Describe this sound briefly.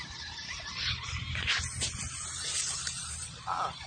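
Small 1/10-scale RC rock crawler driving through a shallow muddy puddle, its tyres churning and splashing water in two bursts of spray.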